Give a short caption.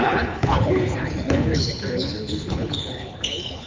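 A basketball bouncing on a sports hall floor amid players' shouts, the knocks ringing in the large hall.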